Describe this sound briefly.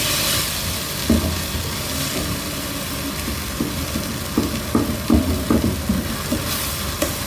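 Baingan bharta of mashed roasted eggplant and onion-tomato masala sizzling as it fries in a pan.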